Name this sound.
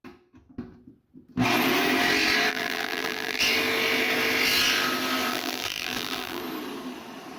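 jigsaw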